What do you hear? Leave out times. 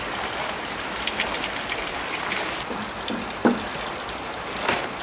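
Steady heavy rain falling, an even hiss, with a few scattered knocks over it.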